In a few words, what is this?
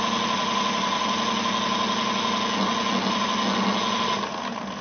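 electric motor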